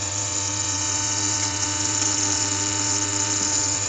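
Gas igniter's electric spark buzzing steadily inside a steel pipe: a mains hum with a hiss over it. A short low sound comes near the end.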